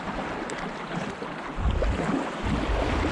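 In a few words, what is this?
waves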